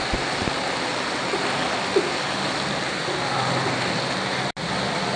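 Chicken pieces sizzling in a little oil in a non-stick frying pan on a low flame as the masala dries, a steady hiss. A few light clicks of metal tongs against the pan come near the start and about two seconds in.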